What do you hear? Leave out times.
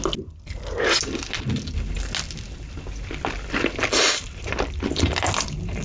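Close-miked eating of a sauce-glazed grilled whole chicken leg: biting and tearing meat off the bone and chewing with the mouth open. There are many irregular sharp crunching clicks, broken by a few short pauses.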